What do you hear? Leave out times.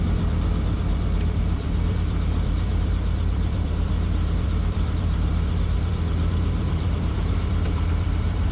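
Helicopter engine and rotor running steadily, a constant loud low drone with no change in pitch.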